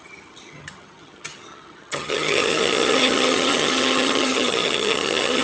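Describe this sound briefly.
A spoon clinks against a small steel mixer-grinder jar.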